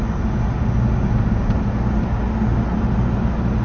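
Mercedes-Benz CLS driving at a steady speed: an even low engine hum with road noise, with no change in pitch.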